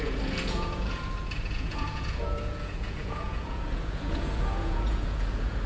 amsterdam, hartenstraat, piano play
listening to piano play that comes out of an open window of a nearby house
international city scapes - social ambiences and topographic field recordings
6 July 2010, 17:02